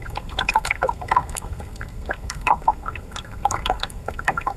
Lithuania, Utena, stream in rift
small iced river, but theres some opening/rift which strangely reverberate stream sound
26 February 2011